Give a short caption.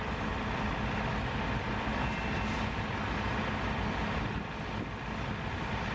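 Double-stack intermodal freight train's well cars rolling past, a steady heavy rumble of steel wheels on rail.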